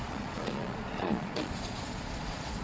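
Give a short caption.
Light handling of a bubble-wrapped parcel on a wooden desk: soft crinkling of the plastic bubble wrap under pressing hands, with a few short knocks.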